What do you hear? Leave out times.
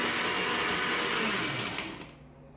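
Electric countertop blender blending a banana and apple milkshake.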